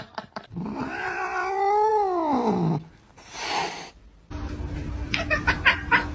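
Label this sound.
cat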